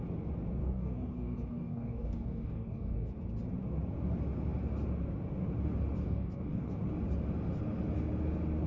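Steady low rumble of a car's engine and tyres while driving on a city street, heard from inside the cabin. A faint hum comes in twice over the rumble.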